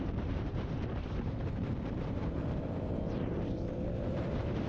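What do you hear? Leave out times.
Motorcycle riding at about 100 mph on a highway.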